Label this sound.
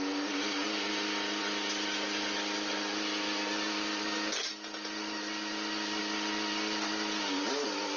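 forklift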